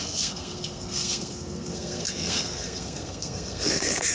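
Doberman puppies chewing chicken: irregular wet smacking and crunching, with a louder burst of noise about four seconds in.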